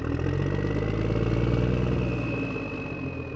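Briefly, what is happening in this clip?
Huina RC wheel loader running and pushing dirt, its motor whine rising and falling in pitch again and again as it speeds up and slows.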